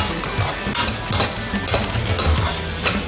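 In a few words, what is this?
frying onions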